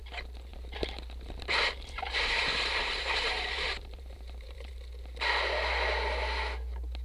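Cyclocross bike rolling over a rough dirt and leaf-covered trail: tyre noise and rattles from the bike, with two louder stretches of scraping hiss about two and a half and five and a half seconds in, over a steady low hum.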